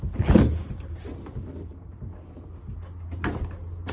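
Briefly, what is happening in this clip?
Refrigerator and cabinet doors being handled.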